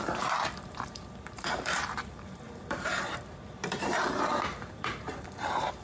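Metal spoon stirring a wet quinoa and vegetable mixture in a skillet: irregular scrapes against the pan with a few sharp clinks of metal on the pan.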